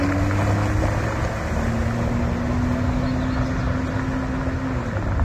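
Vehicle engine running steadily under way, with a low rumble and road noise; the engine drone dips slightly in pitch about a second in and changes again about four and a half seconds in.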